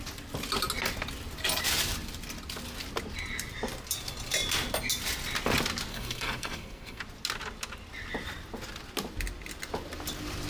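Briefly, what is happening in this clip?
Scattered light knocks and clicks of a large flat-panel TV being handled and set down on its stand on a glass-topped workbench.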